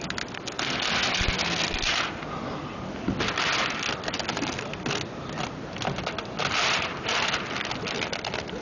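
Old window tint film being pulled slowly off a truck's window glass, its adhesive letting go with a crackling, crinkling sound. It comes in three louder stretches of a second or so, about a second in, about three and a half seconds in and about seven seconds in, with quieter crackles between.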